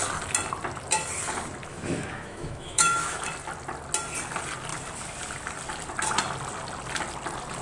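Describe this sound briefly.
Chicken curry bubbling at a simmer in an open pan, with a metal spatula scraping and clicking against the pan as it is stirred.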